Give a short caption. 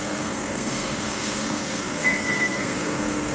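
Crankshaft grinding machine running as it regrinds a Ford V8 crankshaft: a steady machine noise with a constant high whine and short high squeals several times.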